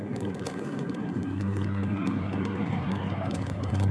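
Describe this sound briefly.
Four-engine Allison T56 turboprop drone of P-3C Orion patrol planes flying low over in formation.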